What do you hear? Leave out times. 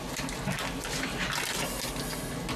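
Baking paper crinkling and rustling in gloved hands as a bacon-wrapped minced-meat roll is rolled up on a wooden board, with soft squishes from the meat; scattered small crackles, no steady sound.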